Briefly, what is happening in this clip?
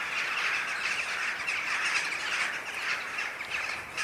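A large flock of corvids calling continuously as it flies over to roost at dusk: many caws overlapping into one dense, unbroken chorus.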